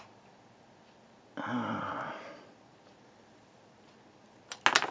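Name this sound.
switch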